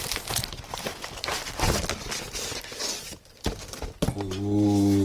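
Cardboard shipping carton being torn open and rustled by hand, crinkling and crackling with sharp snaps as the product box is pulled out. Near the end a man gives a short, steady low hum of about a second.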